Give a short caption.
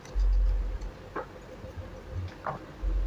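Small metallic clicks and ticks of tiny screws and a small screwdriver being handled while a laptop hard drive is readied for its mounting bracket.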